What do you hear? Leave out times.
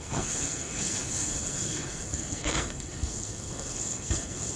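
Paper towel rubbing and rustling as a stainless steel work surface is wiped down.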